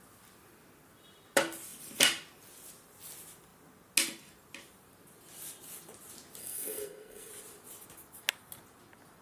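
A plate being set down on a glass-topped table and a steel spoon laid on it: two sharp knocks about one and a half seconds in, another clink about four seconds in, soft scraping, and a last sharp clink near the end.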